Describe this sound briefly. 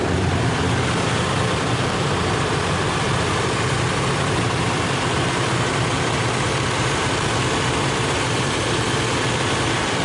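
Multiquip DCA150 portable diesel generator set running steadily under a load test, heard close up at the engine.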